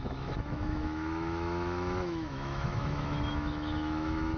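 Yamaha MT-15's single-cylinder engine pulling under acceleration, its pitch rising steadily, dropping sharply about two and a half seconds in as the rider shifts up, then rising again.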